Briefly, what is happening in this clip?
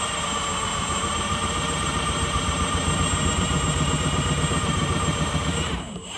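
Milwaukee Fuel cordless drill running steadily under heavy pressure.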